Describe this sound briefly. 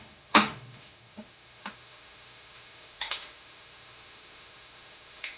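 Chickpeas frying in oil with a steady faint sizzle.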